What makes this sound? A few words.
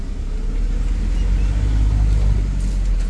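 motorcycle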